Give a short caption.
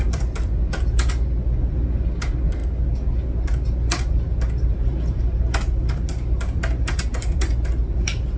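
Typing on a laptop keyboard: irregular key clicks in short runs with pauses, fairly faint, over a low steady hum.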